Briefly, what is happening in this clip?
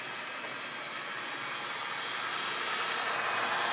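A model railway train running on the track: the steady whirr of the locomotive's electric motor and the wagons' wheels rolling on the rails.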